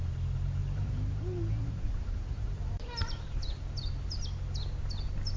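A songbird singing a string of short, high, downward-sweeping notes, about two or three a second, starting about halfway through. A steady low rumble runs underneath.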